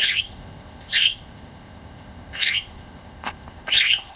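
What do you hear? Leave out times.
Pet budgerigars chirping and chattering in short, high calls.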